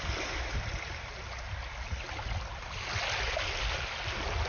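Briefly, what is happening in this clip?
Small waves lapping and washing onto a shallow sandy bay shore, with wind rumbling on the microphone.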